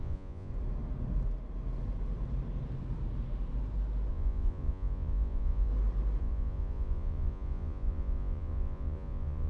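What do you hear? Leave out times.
Seat Ibiza's 1.6 TDI four-cylinder diesel engine running under way, with tyre noise from a wet road, heard from inside the cabin as a steady rumble whose engine pitch slowly rises and falls.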